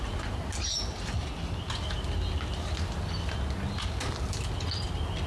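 Outdoor ambience: a few brief, high bird chirps over a steady low rumble, with scattered faint clicks.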